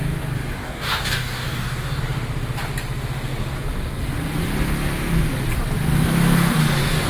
Walking through the market in a different way, Traffic Sound, Various shops sound
Sony PCM D50+ Soundman OKM II